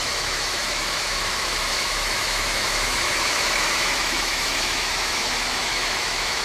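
Scania K410 coach's rear-mounted diesel engine running steadily at low revs as the bus creeps slowly past and into the bay.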